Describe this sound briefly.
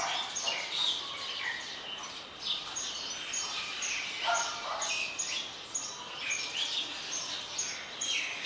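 Several small birds chirping and singing, with many short, quick calls overlapping.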